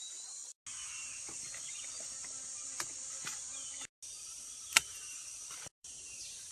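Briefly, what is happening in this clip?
Insects buzzing in a steady high chorus.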